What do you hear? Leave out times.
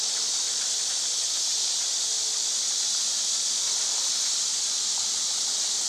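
Steady, high-pitched chorus of insects.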